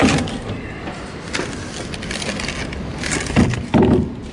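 Knocking and clatter of PVC rod holders and fishing rods being carried, with two heavy thumps near the end, over a steady background rush.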